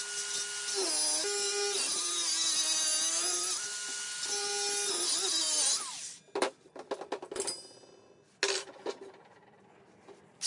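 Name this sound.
angle grinder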